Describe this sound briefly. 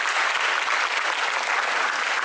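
Audience applauding.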